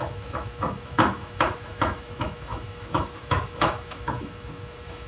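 Transfer tape being peeled slowly off a dry-mounted carbon-fibre vinyl knee-panel graphic, a string of faint, irregular ticks as the adhesive lets go, stopping a little after four seconds in.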